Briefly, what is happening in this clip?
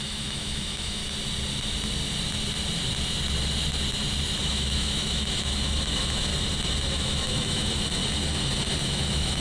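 Electric welding arc burning steadily on a square steel tube corner joint: an even hiss over a constant hum.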